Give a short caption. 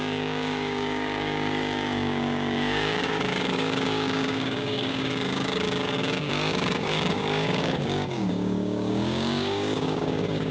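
A car engine held at high revs through a tyre-smoking burnout, running hard with small shifts in pitch.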